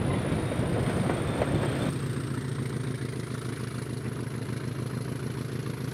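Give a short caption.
Diesel locomotive and train on the move, with rail noise and a slowly falling high whine.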